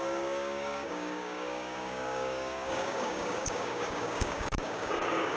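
In-car sound of a NASCAR Cup car's V8 engine held wide open, its pitch climbing steadily. About halfway through a rough scraping noise takes over as the car rides the outside wall, with three sharp knocks about three and a half to four and a half seconds in.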